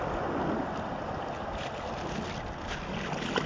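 Wind buffeting the microphone over the steady wash of surf, with a few faint clicks near the end.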